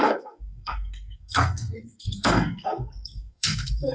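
Handling noise as a webcam is picked up and moved: a few sharp clicks and knocks over a low, uneven rumble.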